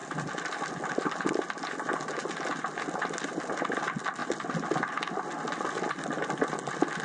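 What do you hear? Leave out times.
Underwater crackle of small rocks rolling across the sea floor, moved by the current and tide: a steady, dense patter of tiny clicks.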